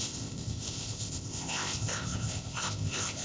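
A paper towel rubbing and wiping across a 3D-printed plastic enclosure: soft, irregular scuffing strokes.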